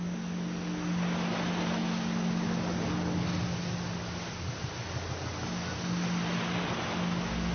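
Motorboat engine running steadily with a low hum, under a loud rush of wind and water.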